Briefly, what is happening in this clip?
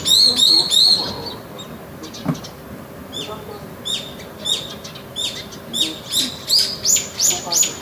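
Small songbirds chirping.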